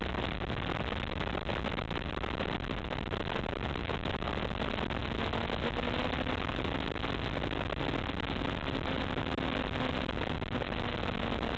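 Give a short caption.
Sport motorcycle engine heard from its own saddle under a steady rush of wind noise. The engine's pitch climbs and falls a few times as the throttle opens and closes through the bends.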